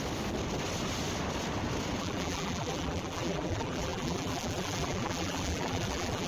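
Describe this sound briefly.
Steady rush of wind on the microphone from a Yamaha R15 V3 cruising in sixth gear at about 80 to 100 km/h, with the 155 cc single-cylinder engine's drone mixed in underneath.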